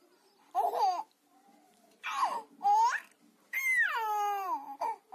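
A baby's high-pitched coos and squeals: a short one, then two more, then a long call that falls in pitch, and a last held call near the end, with quiet gaps between them.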